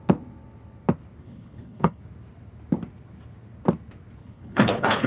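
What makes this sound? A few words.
footsteps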